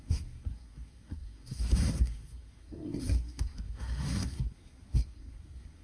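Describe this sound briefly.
Cross-stitch needle and floss being drawn through 25-count Zweigart fabric, heard as a series of short scratchy swishes at an irregular pace, about six in all.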